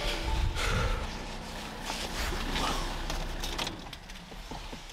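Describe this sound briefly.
Chevrolet Sonic's dashboard warning chime while the ignition key is cycled.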